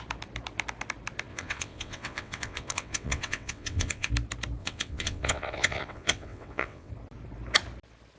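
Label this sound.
flipbook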